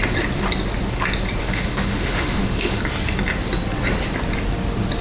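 A person chewing a mouthful of hot chicken pot pie, with scattered small clicks and one sharper click about halfway through, over a steady low hum.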